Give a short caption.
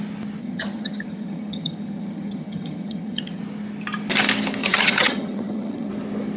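Drink-making sounds: liquid pouring into a glass, with scattered clinks and taps of glassware, ice and a plastic pouch.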